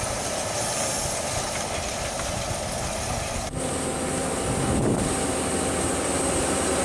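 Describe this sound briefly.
New Holland T7.190 tractor's diesel engine running steadily as it pulls a working Grimme CS 150 Combi Star clod and stone separator through the soil.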